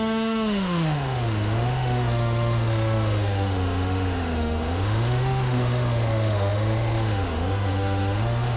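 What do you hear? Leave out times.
Two-stroke chainsaw cutting wood under load, its engine pitch repeatedly sagging as the chain bites and rising again as it frees up.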